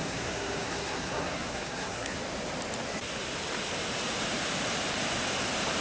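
Water pouring over a low river weir: a steady, even rush.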